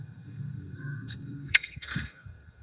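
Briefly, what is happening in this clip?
Crickets chirring in a steady high-pitched tone, with a few sharp clicks and knocks.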